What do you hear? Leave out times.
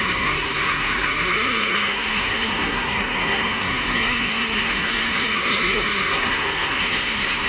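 1972 Honda CB350 air-cooled parallel-twin engine under racing throttle, its pitch climbing in stretches and dropping sharply several times at shifts and throttle changes, heard from a helmet camera with steady wind rush.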